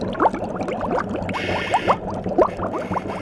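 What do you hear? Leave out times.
Small toy RC submarine's electric propeller motor humming steadily, heard underwater through a GoPro housing.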